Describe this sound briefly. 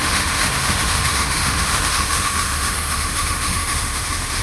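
Mercedes-Benz 220SEb's fuel-injected straight-six idling steadily, which the owner finds to be overfuelling badly.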